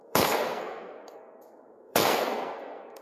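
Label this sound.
pistol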